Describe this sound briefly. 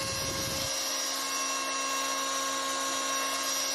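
Makita M1902B electric hand planer running steadily at full speed with no load, its trigger locked on, smooth and without vibration.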